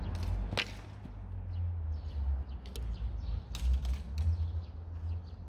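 Fencing swords clashing in sparring: one sharp clack of blades meeting about half a second in, then scattered lighter clicks of blade contact.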